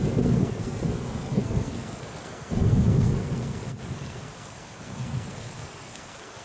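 Thunder rumbling over steady rain. A fresh rumble swells about two and a half seconds in, then fades away, leaving only the hiss of the rain.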